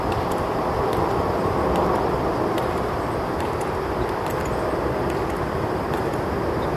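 Steady outdoor background rush from a silent, waiting crowd, with faint, irregularly scattered ticks.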